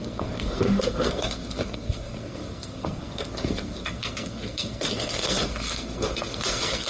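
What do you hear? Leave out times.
Plastic shrink-wrap crinkling and tearing as a sealed box of trading cards is unwrapped, with scattered clicks and taps from the cardboard box being handled.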